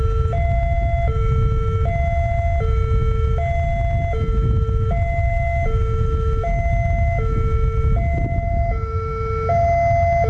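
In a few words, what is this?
crossing siren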